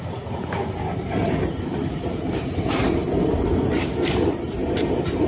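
Pot of venison stew at a rolling boil, bubbling steadily with a few faint pops.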